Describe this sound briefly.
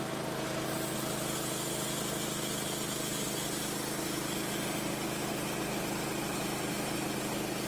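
Sawmill engine starting up.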